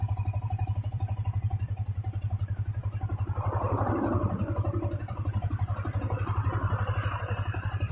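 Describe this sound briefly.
Motorcycle engine idling steadily, with an even pulse, while the horn stays silent.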